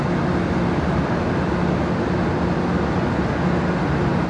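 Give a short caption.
Steady low drone of a car ferry's engines and deck machinery on the mooring deck during departure, with several low hum tones under a noisy wash.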